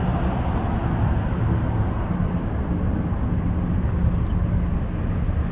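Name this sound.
road traffic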